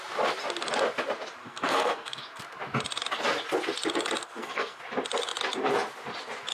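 A small hammer tapping a metal bolt down into moulding sand, light irregular taps about one or two a second, with short gritty rasps of sand between them as the impressions are stamped into the mould.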